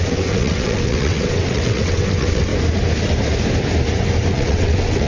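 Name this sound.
rain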